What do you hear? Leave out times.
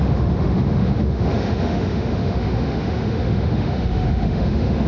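Automatic car wash equipment running over a car, heard from inside the cabin.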